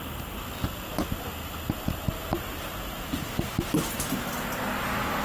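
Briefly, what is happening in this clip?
Scattered sharp clicks and light taps, about a dozen at irregular intervals, over a low steady hiss.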